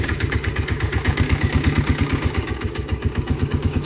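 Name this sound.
engine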